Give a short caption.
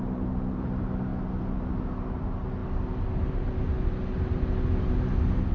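Street traffic with a vehicle engine running steadily close by.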